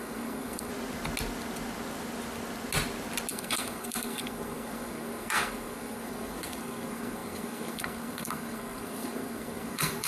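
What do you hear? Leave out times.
Steel pin punch and small metal parts clicking against a Weihrauch air rifle's steel receiver tube. Scattered single clicks.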